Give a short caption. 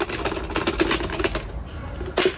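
Crushed stone (brita) mixed with sphagnum moss poured from a cut-down plastic PET bottle into a terracotta orchid pot: a dense run of rapid small clicks and rattles as the pebbles slide out and drop.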